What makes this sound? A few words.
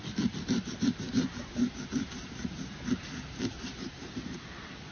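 carving saw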